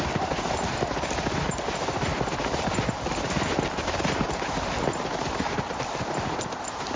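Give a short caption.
Footsteps crunching steadily through snow, with a low rumble underneath.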